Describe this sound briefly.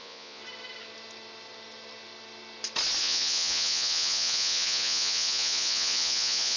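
Waterjet cutting machine humming with several steady tones.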